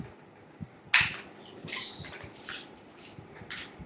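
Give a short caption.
Handling noise from a plastic Nerf blaster and its clip: scattered clicks, knocks and brief rustles.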